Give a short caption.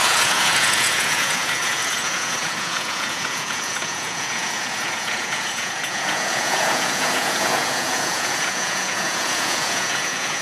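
Model railway train of open goods wagons running on the track.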